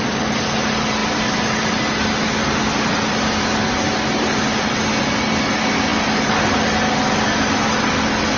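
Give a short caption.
Horizontal hydraulic baling press running: a steady machine hum with one constant low tone over an even wash of mechanical noise.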